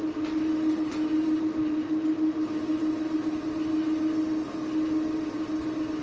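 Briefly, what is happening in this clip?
Steady droning hum over a rolling rumble, heard from inside a moving aerial cable car cabin as it runs along its haul cables.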